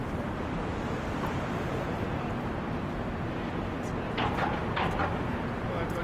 Lexington Av/E 52 St, New York, NY, USA - Walking down Lexington Ave.
Walking down Lexington Ave.